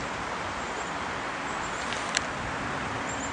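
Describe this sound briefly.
Steady rush of flowing creek water.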